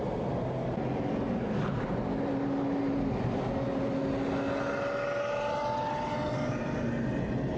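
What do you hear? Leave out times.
Lamborghini Aventador V12 engines running at speed, their pitch rising and falling as they accelerate and ease off, over steady road and wind noise.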